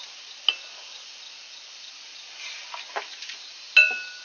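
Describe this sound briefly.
Metal cooking utensils clinking and scraping against a pot or pan, with short ringing notes, some in quick clusters, over a faint steady sizzle.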